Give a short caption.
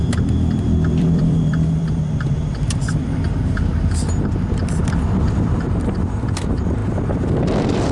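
Car running on the road, heard from inside the cabin as a steady low rumble.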